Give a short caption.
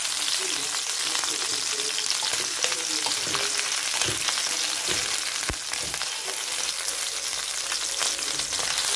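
Chicken drumsticks frying in hot fat in a steel frying pan, a steady sizzle, with scattered clicks and scrapes of metal tongs against the pan as the pieces are turned and lifted out.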